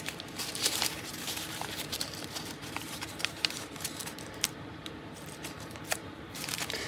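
Painted paper crinkling and rustling under fingers as it is pressed and smoothed down onto a glued journal page, with many small scattered crackles.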